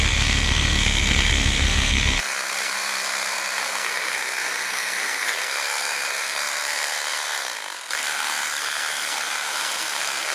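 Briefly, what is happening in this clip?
Power drill with a 14 mm masonry bit boring anchor holes deeper into the chimney's perforated brick.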